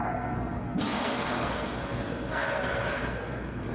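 A man's heavy, effortful breathing while pressing dumbbells on a bench: two loud, rushing breaths, the first about a second in and a longer one about two and a half seconds in.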